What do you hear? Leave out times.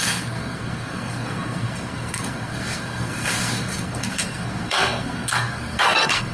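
Horizontal metal-cutting band saw running steadily with a whine.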